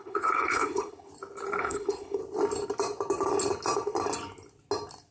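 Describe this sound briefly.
Soaked chickpeas scooped by hand from a glass bowl and tipped into an aluminium pressure cooker.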